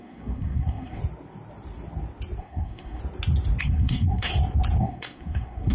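Rumbling handling noise from a phone being moved about, with a quick run of light clicks and taps from about two seconds in.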